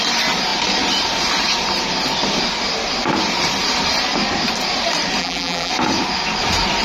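Plastic slotted spatula stirring palm-sugar syrup in an aluminium pan to dissolve the sugar, knocking sharply against the pan a few times, loudest about three and six seconds in, over a steady hiss.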